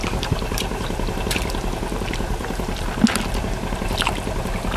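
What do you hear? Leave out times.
Wet mud and water sounds: a few short squelches and splashes over a steady background hiss.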